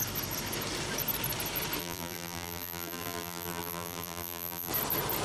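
LGB G-scale model train, a diesel locomotive pulling freight wagons, running along outdoor garden track: wheels rolling and clicking on the rails, growing louder as it approaches. A repeating high-pitched chirping runs underneath.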